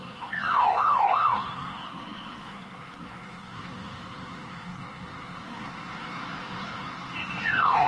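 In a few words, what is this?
siren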